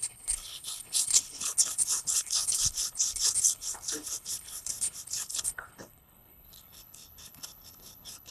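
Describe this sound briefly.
Kitchen knife scraping the scales off a pearl spot fish on a cutting board, in fast repeated strokes. The strokes come in three spells with short pauses between.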